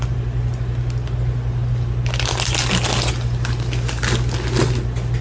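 Crunching of a puffed potato chip being bitten and chewed: a dense run of crisp crackles about halfway through, then a few scattered ones, over a steady low hum.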